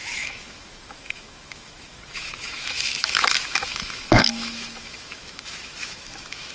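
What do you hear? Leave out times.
Rime-coated branches and snow scraping and crunching against the camera and clothing as a climber pushes through them, in bursts.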